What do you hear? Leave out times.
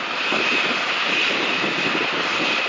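John Deere 9R-series four-wheel-drive tractor's big diesel engine working under load as it pulls a chisel plow, with a steady high whine over the engine noise. The loudness swells and eases.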